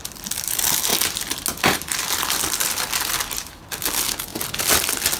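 Clear plastic kit bag crinkling as it is slit open with a hobby knife and a plastic sprue of tank track links is pulled out of it, with a sharp click about two seconds in.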